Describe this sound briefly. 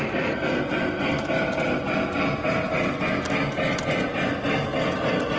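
Model train running along its track.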